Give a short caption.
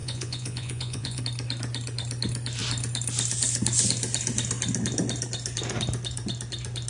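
Small hot-air Stirling beam engine running at speed.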